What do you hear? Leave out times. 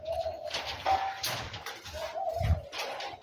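A dove cooing.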